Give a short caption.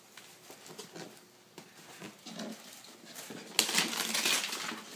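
Christmas wrapping paper being torn and rustled off a large gift box, in two rough bursts.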